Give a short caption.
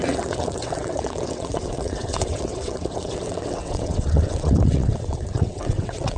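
A pot of meat curry with thin broth bubbling steadily as it simmers.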